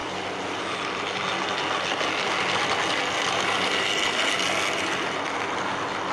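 Model train running past on its track: the wheels rattle and click over the rails, growing louder as the locomotive and coach go by close, then fading away.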